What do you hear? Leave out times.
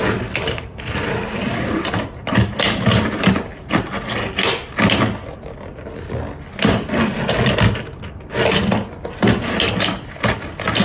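Diecast toy cars handled and rolled on a wooden tabletop: small metal-and-plastic cars clicking and clattering against each other and the wood in an irregular run of taps, with a louder knock every so often.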